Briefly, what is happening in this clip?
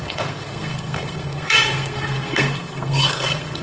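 Kachnar buds, potatoes and chicken being stirred into yogurt masala in an aluminium pan, sizzling gently. A few sharp knocks or scrapes of the stirring utensil against the metal pan stand out, over a low steady hum.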